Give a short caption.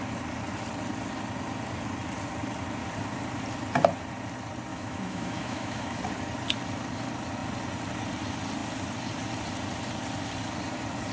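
Spatula knocking and scraping against the sides of a nonstick pot about a dozen times while stirring sautéing kimchi and pork.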